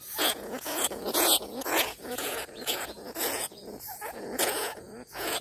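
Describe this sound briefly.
Irregular rustling and rattling of a wire-mesh rat trap, with a caught rat inside, against grass and dry cane leaves as it is handled.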